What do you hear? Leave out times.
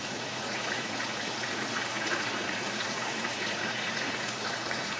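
Steady rush of running water with a low steady hum underneath.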